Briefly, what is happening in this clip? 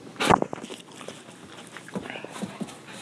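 Dog moving about and panting faintly.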